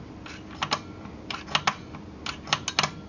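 Sharp, irregular clicking, several in quick pairs, from the vibration monitor's relay clicking in and out as its power drops in and out. The owner suspects a bad connection or a dried-up filter capacitor.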